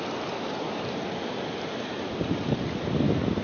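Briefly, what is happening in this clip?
Fast, swollen river rushing steadily over rocks.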